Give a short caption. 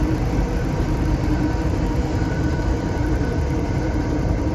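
Electric motor of a business-class train seat whirring steadily as the seat reclines into a flat bed, with a constant low rumble underneath.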